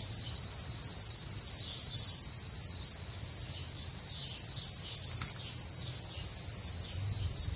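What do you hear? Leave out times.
Steady, high-pitched chorus of insects such as crickets, an unbroken shrill hiss with no pauses.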